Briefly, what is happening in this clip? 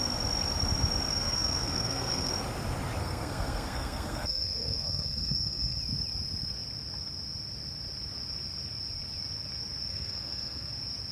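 Insects trilling: a steady high-pitched drone over a noisy background with low rumble.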